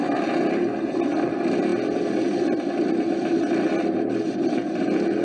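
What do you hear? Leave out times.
Motorcycle engines running steadily.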